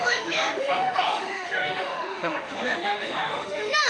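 Several people talking at once: steady overlapping chatter in a room.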